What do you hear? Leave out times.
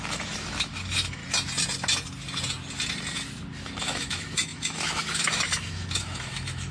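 A thick rubber bicycle inner tube being worked onto the top coil of a steel coil spring: scattered small clicks and rubbing as the rubber is pushed around the coil. A steady low hum runs underneath.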